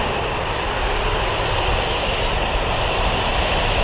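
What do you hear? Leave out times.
Jet engine noise of a Boeing 737-700 with CFM56-7B engines landing and rolling out along the runway.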